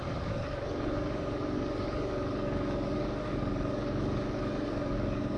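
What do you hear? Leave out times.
Adventure motorcycle engine running steadily under way on a rough dirt track.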